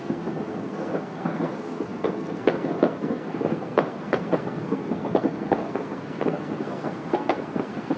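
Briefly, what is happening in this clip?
Many fireworks and firecrackers going off at once in the distance: a dense, continuous crackle of pops and bangs, with a couple of louder bursts standing out.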